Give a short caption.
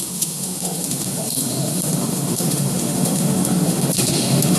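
Ambient sound-design soundtrack: a steady low hum under scattered sharp clicks and a few short, high, drip-like plinks.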